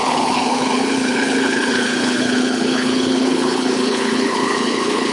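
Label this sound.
engine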